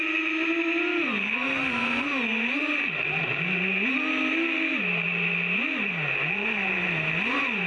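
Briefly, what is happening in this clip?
FPV racing quadcopter's 2206 2400KV brushless motors whining, their pitch swinging up and down rapidly and repeatedly as the throttle is worked through turns and dives, heard from the camera mounted on the quad. A steady high-pitched tone runs underneath throughout.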